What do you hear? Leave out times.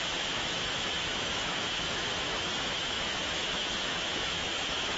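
Loud, steady wind rush over the microphone of a camera mounted on a motorcycle at motorway speed, a hiss with no engine note standing out.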